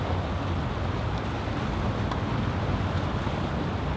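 Water pouring over a low concrete weir in a canal and churning in the pool below: a loud, steady rush.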